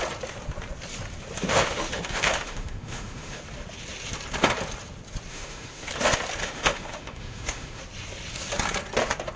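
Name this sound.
shovel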